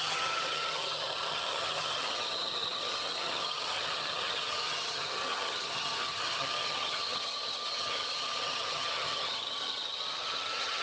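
Corded angle grinder with an abrasive disc running steadily against painted wooden boards, taking off the top layer of paint to smooth and distress the wood. Its motor whine sags a little in pitch under load in the middle and rises again near the end.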